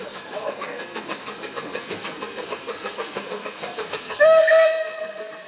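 Steam locomotive, the Bulleid light Pacific 34027 'Taw Valley', passing with a rapid, regular beat. About four seconds in it sounds one loud single-note whistle, strong for half a second and then tailing off.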